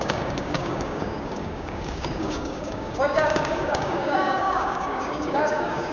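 Loud shouts echoing in a sports hall, coming in from about two and a half seconds in, over a crowd hubbub dotted with sharp knocks during a boxing exchange.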